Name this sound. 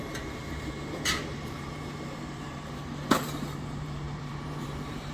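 vehicle engine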